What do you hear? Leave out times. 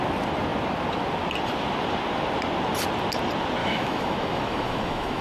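Steady wind.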